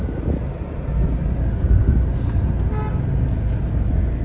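Car engine and road rumble heard from inside the cabin of a moving car, with a short horn toot about three seconds in.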